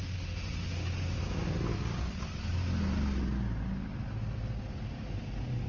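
A vehicle engine running with a steady low rumble. A hiss over it dies away about three and a half seconds in.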